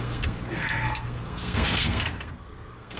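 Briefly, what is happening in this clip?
Metal rods and conduit clanking and scraping against each other as they are pulled from a pile of scrap metal in a dumpster.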